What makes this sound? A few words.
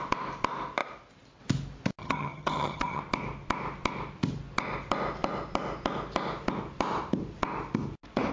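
cleaver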